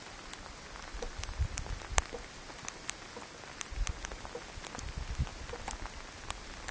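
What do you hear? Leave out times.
Steady rain falling, with many scattered individual drops ticking sharply on nearby surfaces. Faint low rumbles come a few times.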